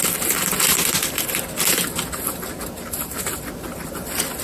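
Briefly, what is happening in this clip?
Guinea pigs chewing and tearing long green leaves: irregular crisp crunching clicks and leaf rustling.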